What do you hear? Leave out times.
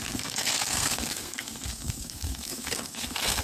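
Spicy masala broth boiling and sizzling in an iron kadai over a wood fire.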